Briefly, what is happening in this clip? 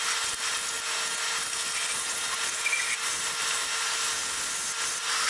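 Shop vacuum running steadily with a hiss and a thin whine, its hose drawn over the engine's lower intake manifold sealing surfaces to pick up the scraping residue.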